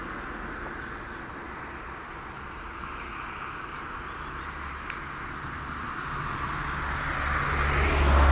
Early in the morning next to the road, Insects, Chicken cry, Facing the reservoir, Dog sounds, A variety of birds call, traffic sound, Binaural recordings, Sony PCM D100+ Soundman OKM II
Miaoli County, Taiwan, 19 September 2017